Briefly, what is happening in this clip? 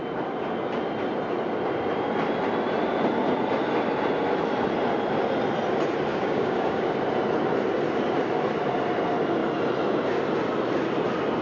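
R160B subway train running into an elevated station: a steady rumble of wheels on rail with a whine from the electric traction motors that falls in pitch as the train slows.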